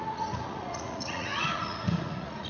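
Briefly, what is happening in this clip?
Volleyball rally in an echoing sports hall: sharp smacks of the ball being hit.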